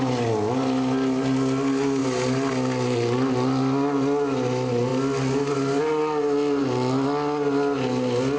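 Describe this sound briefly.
Stunt motorcycle's engine held at high revs, the pitch rising and falling over and over as the rider spins the rear tyre in burnout circles.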